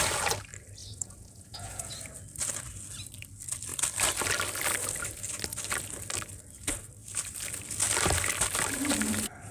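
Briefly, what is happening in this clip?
Wet, gritty sand chunks crushed and crumbling between hands, with crackling grit and the splash and patter of pieces and grains dropping into a basin of water. It comes in bursts with a few short lulls.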